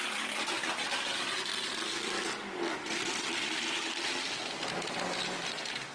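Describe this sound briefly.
Race car engines running loud in the pit lane, revving so the pitch falls and rises several times, with brief drops in level between revs.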